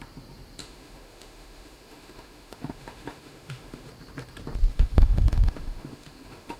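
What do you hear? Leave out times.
Scattered light clicks and ticks of a small screwdriver unscrewing the tiny screws around a smartphone's plastic midframe.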